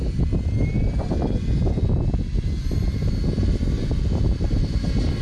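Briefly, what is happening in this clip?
Radio-controlled model helicopter spooling up.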